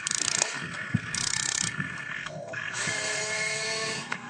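Electric gear motors of a radio-controlled model excavator whining as the arm curls and lifts a bucket of soil, starting and stopping in short runs, with a few small knocks in the first second or so.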